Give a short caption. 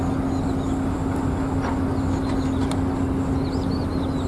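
Steady low engine drone and rumble from afar, with small birds chirping in short bursts several times.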